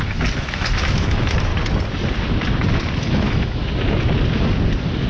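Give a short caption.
Wind buffeting an action camera's microphone on a mountain bike descending a dirt trail, with the rumble of the tyres on the ground and frequent sharp clicks and rattles from the bike as it runs over stones and roots.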